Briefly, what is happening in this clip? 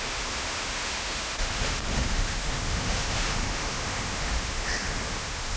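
Strong wind blowing over the microphone: a steady rushing hiss.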